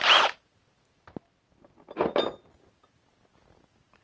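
Handling noise: two short rasping, zipper-like scrapes about two seconds apart, with a faint click between them, from gloved hands handling tools at the stump.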